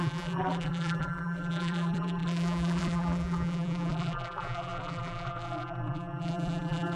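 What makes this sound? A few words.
race car engine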